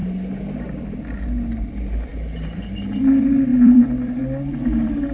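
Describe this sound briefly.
Boat motor heard underwater.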